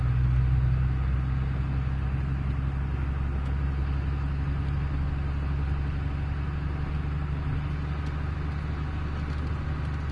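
Vehicle engine and road noise heard from inside the cabin while driving, a steady low drone, slightly louder about a second in.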